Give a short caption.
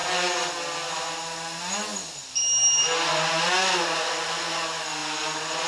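Quadcopter's four brushless motors (MS2208) and 8-inch props running in hover with the battery running low.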